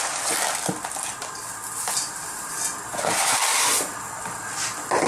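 Soft rustling and patter as a bundle of dried misua noodles is tipped from a plastic tub into a pot of soup, the loudest rush a little past halfway, with a short sharp sound near the end.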